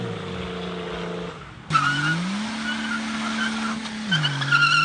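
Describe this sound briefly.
Cars doing burnouts and donuts: engines held at high revs, the pitch swooping up and down, with tyres spinning and squealing.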